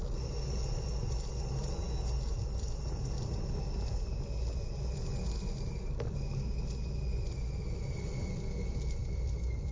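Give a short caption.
Loud wind rush on an action camera's microphone as a bicycle descends at speed, heard as a steady low rumble.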